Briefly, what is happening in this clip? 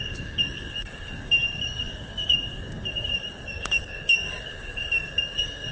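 Steady high-pitched insect trill, like a cricket, with irregular sharp clicks over a low rumble.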